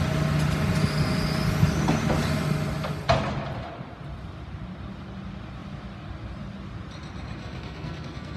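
Diesel engine of a tracked excavator running steadily close by. About two and a half seconds in there is a sharp click, and the sound drops to a quieter steady rumble of distant traffic and construction machinery.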